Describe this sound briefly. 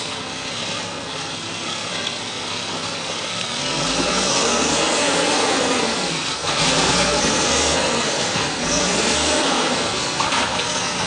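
LNG-converted 1994 WhiteGMC WX-64 garbage truck engine running steadily.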